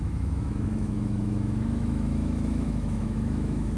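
ATV engine running steadily at low speed on a forest trail, a low engine drone that swells slightly in the middle.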